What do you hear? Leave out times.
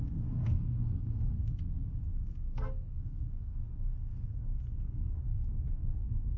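Hyundai Creta's 1.5-litre four-cylinder petrol engine and tyres on the road, a steady low rumble of the car driving along, with a brief horn beep late on.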